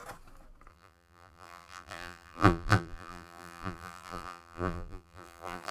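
Cardboard shipping case and the boxes inside it being handled: rustling and scraping of cardboard, with two sharp knocks close together about halfway through and a few softer knocks later as boxes are set down on the table.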